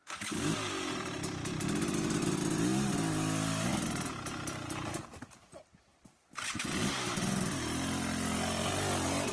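Dirt bike engine starts abruptly, revs up and down, cuts out about four and a half seconds in, then starts again a second and a half later and keeps revving.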